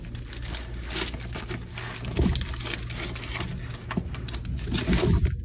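Handling noise from a quilted leather flap bag being opened and its contents taken out: rustling and crinkling of plastic wrap and leather, with two dull thumps, one about two seconds in and a louder one near the end.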